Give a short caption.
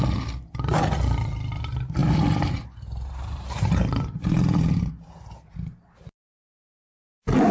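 Lion roaring.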